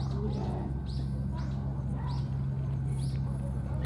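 Small birds chirping in a quick repeated series, about two to three short falling chirps a second, over a steady low hum.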